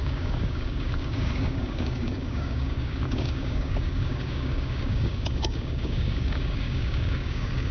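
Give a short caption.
Wind buffeting the microphone of a moving bicycle, with a steady rumble of tyres rolling over a dirt trail.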